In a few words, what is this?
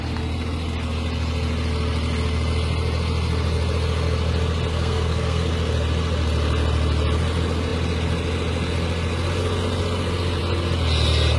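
excavator engine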